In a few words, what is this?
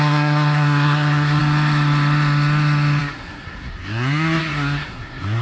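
two-stroke engine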